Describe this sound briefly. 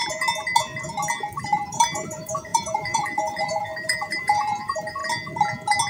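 Bells on a grazing flock of sheep clanking irregularly, several bell pitches jangling together.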